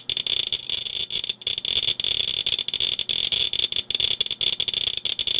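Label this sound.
Geiger counter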